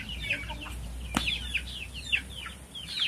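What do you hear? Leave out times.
Kampung (Indonesian village) chicks peeping.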